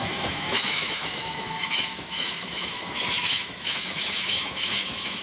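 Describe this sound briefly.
A Class 379 Electrostar electric multiple unit pulling away.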